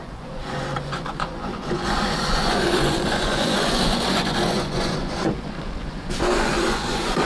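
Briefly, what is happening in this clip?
Plywood panel knocking and rubbing against a plywood boat hull as it is pressed into place and marked with a pencil.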